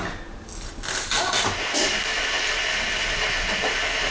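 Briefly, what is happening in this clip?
A few knife chops on a wooden chopping board.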